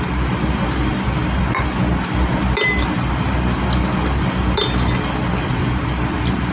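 Metal spoon clinking against a glass bowl while scooping soup: four separate sharp clinks about a second or two apart, one with a short ring.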